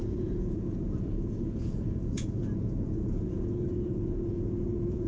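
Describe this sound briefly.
Airbus A330-200 cabin noise while taxiing: a steady low rumble of engines and airframe.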